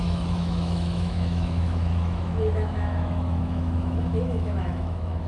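A steady low mechanical hum that holds an even pitch.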